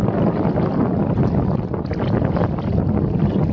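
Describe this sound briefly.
Steady wind rumble on the microphone over river water rushing and splashing around a kayak.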